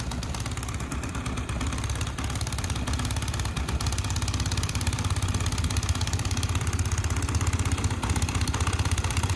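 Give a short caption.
Gas snow blower engine running steadily under load while the auger chews through deep snow and the chute throws it clear, a constant low hum with a fast, even pulse.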